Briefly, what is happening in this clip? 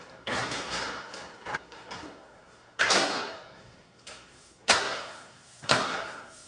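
Stainless-steel dishwasher side panel being pulled up and pressed onto its locating tabs: a series of sheet-metal knocks and rattles, each trailing off.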